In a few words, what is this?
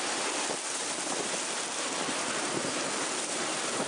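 rain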